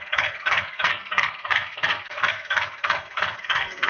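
Tractor engine chugging in a steady, even beat of about three pulses a second, put on as the engine sound for a miniature toy tractor pulling a loaded trolley.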